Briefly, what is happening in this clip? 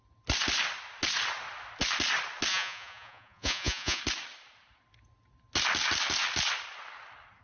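Suppressed FN PS90 with a 10-inch barrel and Innovative Arms Sheppard suppressor firing 5.7x28mm rounds semi-automatically in fast strings.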